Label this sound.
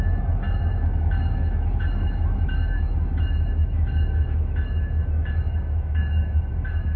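crossing bell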